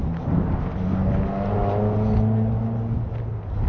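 A motor vehicle's engine hum swells and fades as it passes, its pitch falling slightly.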